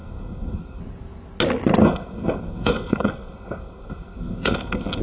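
Three gunshots during a dove hunt, the second about a second and a quarter after the first and the third about two seconds later.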